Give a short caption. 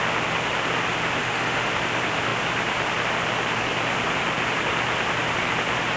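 Steady hiss-like background noise with a constant low hum underneath and no distinct events.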